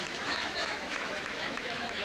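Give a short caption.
Crowd of people talking at once.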